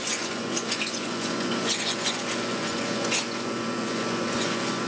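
Sheet of paper crinkling and rustling in irregular bursts as it is peeled back off rolled pie dough, over a steady machine hum.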